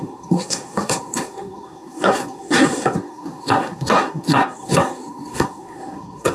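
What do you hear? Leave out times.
Quick, irregular small clicks and taps of fingers picking sweetcorn kernels and mushroom slices off a metal platter and dropping them onto pizza dough on baking trays, over a faint steady hum.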